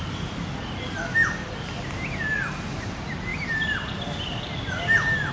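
Black-naped orioles calling: four whistled notes, each sliding down in pitch, about a second or so apart, over a steady low background rumble.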